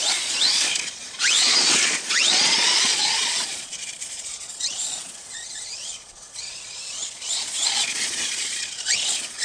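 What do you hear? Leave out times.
Electric whine of an ARRMA Kraton 6S RC truck's brushless motor and drivetrain, rising and falling in pitch with repeated bursts of throttle.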